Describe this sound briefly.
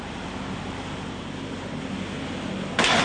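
Steady rumble of a ship under way.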